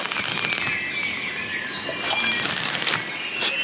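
Rainforest ambience: a steady high insect drone with birds chirping and whistling in short glides, and a few sharp clicks near the end.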